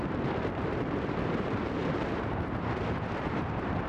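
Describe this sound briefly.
Wind rushing over the microphone in flight.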